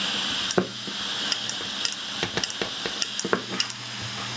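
Uncovered 80GB Samsung IDE hard drive running: the spindle motor and spinning platter give a steady hum and hiss, while the read-write head arm seeks back and forth with irregular sharp clicks. With no operating system on it, the drive keeps seeking over the platter before giving up and spinning down.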